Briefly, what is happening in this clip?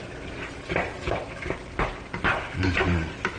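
A spoon stirring noodles in a cooking pot on the stove, with repeated scrapes and clinks against the pot's sides over a steady sizzle from the pot.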